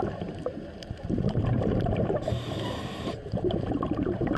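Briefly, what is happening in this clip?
Scuba regulator breathing close by underwater.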